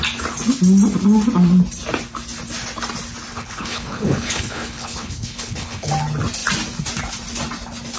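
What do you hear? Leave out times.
A dog whimpering faintly now and then during quiet eating.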